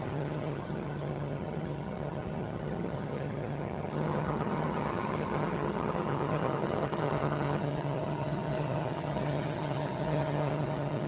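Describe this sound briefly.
Interior of an articulated MAN Lion's City G city bus on the move: steady engine and road rumble with a thin drivetrain whine that slides up and down in pitch with speed.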